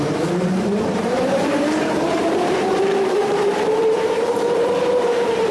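Cat exercise wheel spinning up as a cat runs in it: a whirring rumble whose pitch rises steadily for about five seconds, then falls a little near the end.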